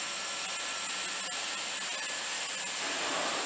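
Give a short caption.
HDPE pipe extrusion line and its pipe coiler running: a steady whirring, blowing machine noise with a constant high whine on top, swelling briefly a few times.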